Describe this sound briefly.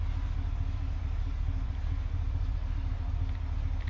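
Steady low rumble with a hum, and scattered small clicks and knocks of hands handling plastic and brass pressure-washer hose fittings.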